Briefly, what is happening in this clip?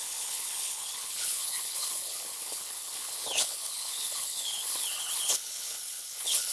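Angle grinder with a grinding wheel dressing down a fresh weld on a steel trailer frame: a steady motor whine that wavers in pitch as the wheel is pressed onto the metal, over the hiss of the wheel grinding steel.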